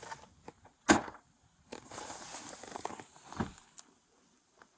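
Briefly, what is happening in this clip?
Rustling and handling noise against a body-worn camera as the wearer moves and crouches beside a pickup truck.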